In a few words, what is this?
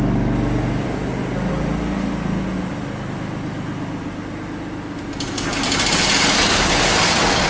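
pressure washer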